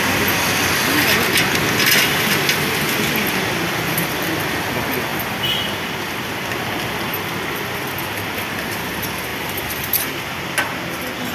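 Steady road-traffic and vehicle noise mixed with indistinct voices of people talking, with a few brief clicks.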